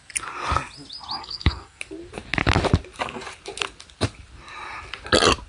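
Footsteps crunching on a rocky, muddy dirt track: irregular short crunches and knocks at an uneven pace.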